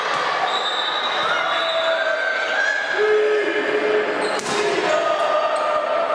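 A crowd in a gymnasium shouts and cheers through a volleyball rally, with held calls echoing in the hall. A single sharp smack comes about four and a half seconds in, as a hand strikes the ball.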